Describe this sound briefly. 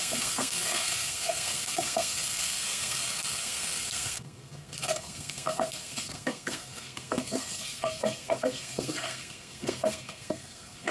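Sliced shallots frying in hot oil with a loud steady sizzle, stirred with a wooden spatula; the sizzle fades slowly as the shallots turn golden and crisp.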